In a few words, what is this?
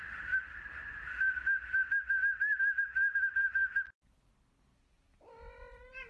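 cat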